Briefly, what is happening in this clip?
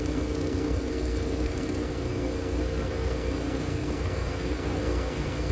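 Motorcycle engine running at a steady cruising speed, its drone holding one even pitch throughout, under heavy low wind rumble.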